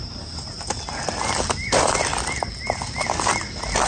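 A bird chirping: a quick run of short calls, about four a second, starting about a second in, over a faint steady high-pitched tone.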